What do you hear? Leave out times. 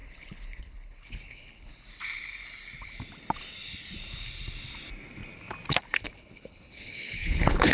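Scuba exhaled air bubbling out of a regulator, heard underwater through a waterproof camera housing.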